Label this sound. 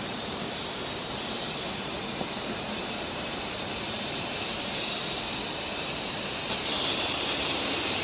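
insects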